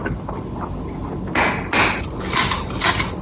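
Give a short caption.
Close-miked chewing of a mouthful of salted pollock roe and furikake rice: soft, wet mouth clicks.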